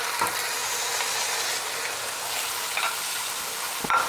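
Browned chicken pieces sizzling in hot oil with fried onion and tomato paste in a nonstick pot, with a steady hiss of frying. There are a few light clicks from stirring, and a sharp knock about four seconds in.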